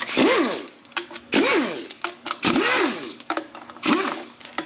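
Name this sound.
power tool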